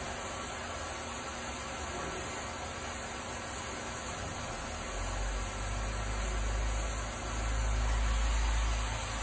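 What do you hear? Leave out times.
Peddinghaus ABCM1250 structural-steel plasma coping machine running as it cuts a steel channel: a steady hiss and hum. A heavy low rumble swells and drops back several times.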